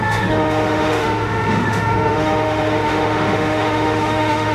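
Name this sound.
train horn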